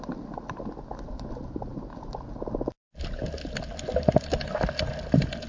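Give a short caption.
Underwater sound on a shallow coral reef: a steady low rumble of moving water with many scattered clicks and crackles.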